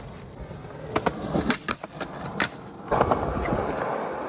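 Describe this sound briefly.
Skateboard wheels rolling on concrete, with a run of sharp wooden clacks as the board pops, hits the ledge and lands.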